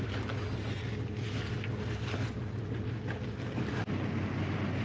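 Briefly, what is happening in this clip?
A boat under way: its engine running with a steady low hum, mixed with the rush of water and wind noise on the microphone.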